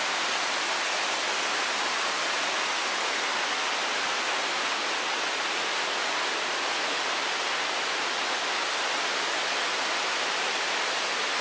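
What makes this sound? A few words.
water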